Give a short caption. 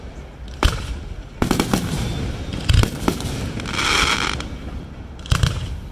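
Aerial firework shells bursting overhead at a fireworks display.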